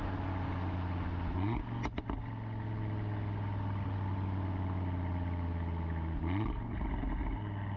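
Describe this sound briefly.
Audi RS3 8V's turbocharged five-cylinder engine heard through its RS exhaust, close to the tailpipes, while driving.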